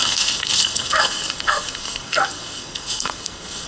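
A freshly shot young wild boar of about 40 kg giving three short squeals that fall in pitch, about half a second apart, near the middle. Scattered clicks and crackles of dry brush come with them.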